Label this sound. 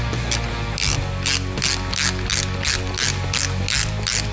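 ratchet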